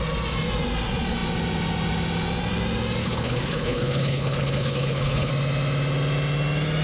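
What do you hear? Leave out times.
Jaguar S-Type R's supercharged 4.2-litre V8 under load on a rolling-road dyno.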